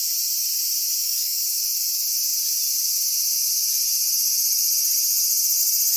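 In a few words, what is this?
insects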